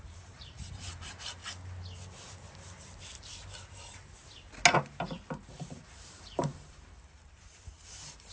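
Large kitchen knife sawing through raw lamb ribs on a wooden cutting board, with a rasping stroke-by-stroke scrape. The blade knocks sharply against the board about four and a half seconds in, with a few lighter knocks after it, and once more about six and a half seconds in.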